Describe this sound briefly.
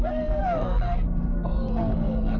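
Inside a C8 Corvette's cabin at road speed.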